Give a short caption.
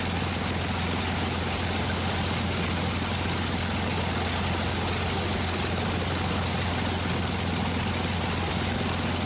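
The de Havilland Mosquito's Rolls-Royce Merlin V12 running steadily on one engine during a ground run after restoration, its propeller turning.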